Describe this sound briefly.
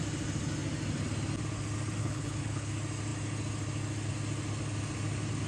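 An engine running steadily at idle: an even, unchanging low hum.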